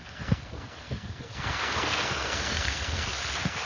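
Sea surf: a wave washes in as a broad hiss that swells about one and a half seconds in and lasts some two seconds. Wind buffets the microphone throughout with low rumble and a few thumps.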